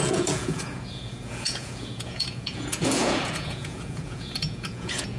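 Small metal clicks and clinks of Jaguar XK150 rear brake caliper handbrake parts (pad-carrier levers, pin and adjusting mechanism) being handled and fitted together by hand, the sharpest click right at the start, with a longer half-second noisy sound about two and a half seconds in.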